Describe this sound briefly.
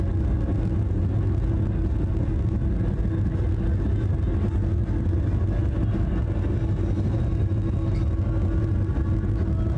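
A steady low rumble with a faint held hum above it, unchanging in level.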